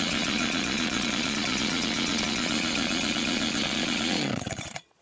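Husqvarna 385 two-stroke chainsaw running steadily with the chain not cutting, then switched off about four and a half seconds in, its engine note falling as it winds down to a stop.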